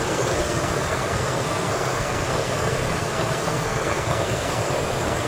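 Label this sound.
river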